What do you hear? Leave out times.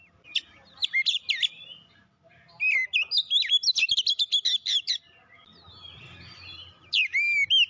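Caged Oriental magpie-robin singing.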